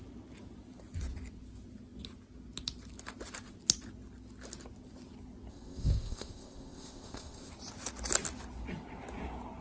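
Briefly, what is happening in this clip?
Soft rustling and crinkling of tulle netting and satin ribbon being handled during hand sewing with a needle and thread.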